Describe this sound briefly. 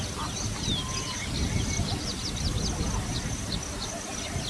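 Outdoor ambience of birds chirping: many short, quick, high downward chirps throughout, over a steady high-pitched hum.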